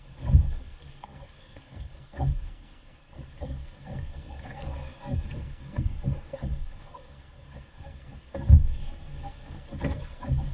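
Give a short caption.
Canoe being poled through fast, shallow floodwater: water rushing along the hull, with irregular knocks and thuds from the pole and the poler's footwork against the canoe.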